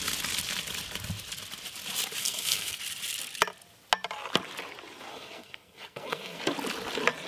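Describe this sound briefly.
Soaked rice poured from a tray into a large aluminium pot of boiling water.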